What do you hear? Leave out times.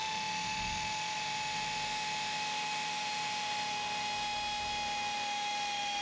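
Power ratchet wrench running continuously with a steady whine as it drives a bolt into a perforated steel truck step.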